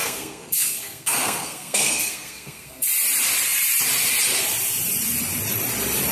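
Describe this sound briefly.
Toilet paper rewinding machine running, a steady mechanical noise of its rollers and paper web with a low hum.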